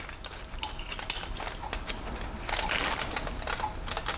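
Light metal clicks and scrapes as adjustable wrenches are set on a bearing puller's nut and tighten it, with a few sharper clicks about two and a half seconds in.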